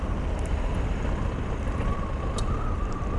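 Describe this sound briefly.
Adventure motorcycle riding along a gravel and hard-packed dirt back road: a steady low engine and road rumble with tyre noise.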